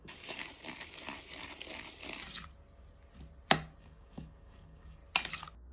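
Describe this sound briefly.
Hands in disposable plastic gloves crinkling and rustling while laying fillings onto seaweed on a bamboo kimbap rolling mat.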